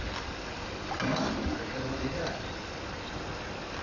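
Steady low background hiss and hum, with a short burst of voice about a second in.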